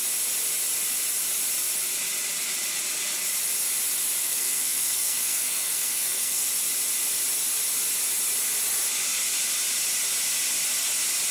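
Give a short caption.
Band saw mill's blade cutting through sal wood timber: a steady, loud, high-pitched hiss that swells slightly a few times.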